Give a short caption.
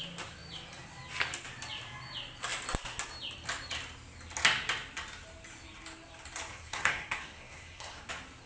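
Metal butterfly latches on a plywood flight case being flipped and snapped shut and open.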